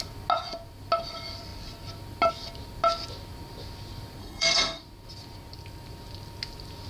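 Wooden spoon knocking and scraping against a metal frying pan while food is scraped out of it, the pan ringing briefly with each of about five knocks. About four and a half seconds in comes a louder clatter as the pan is set down on a gas hob's grate.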